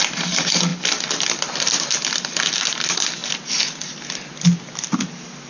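Plastic bag of olive schlappen feathers crinkling and rustling in quick crackles for about three and a half seconds as the feathers are handled, followed by two soft knocks near the end.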